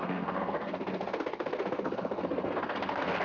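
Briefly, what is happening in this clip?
Helicopter hovering close overhead.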